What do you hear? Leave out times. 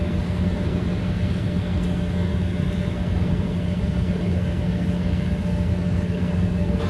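Cabin noise inside an Embraer E175 jet airliner: the engines running steadily under a low rumble with a constant hum.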